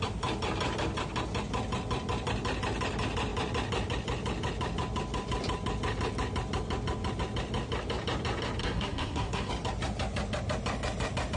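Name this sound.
excavator engine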